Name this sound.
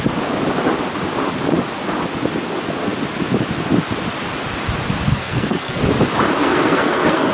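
wind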